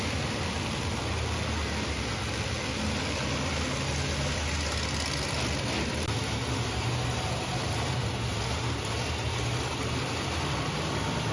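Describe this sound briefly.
Monster truck engine running loud and steady.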